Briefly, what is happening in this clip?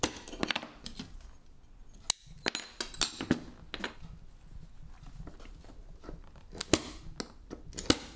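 Hand-held glass cutter scoring and snapping small strips of mosaic glass: a string of sharp clicks and snaps at irregular intervals, over a low steady background hum.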